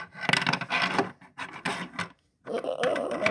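Plastic toy figures scraping and knocking against a toy house as hands move them about: a sharp click at the start, a second of scraping, then a longer, louder rasping sound for the last second and a half.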